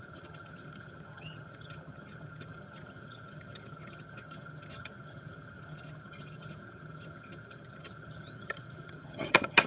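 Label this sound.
clamp and chisel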